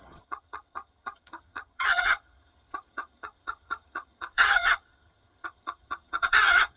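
Hens clucking: a quick run of short clucks, several a second, broken three times by a louder, drawn-out squawking call.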